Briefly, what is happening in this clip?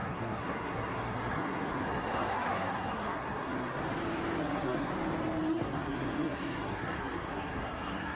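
Road traffic noise.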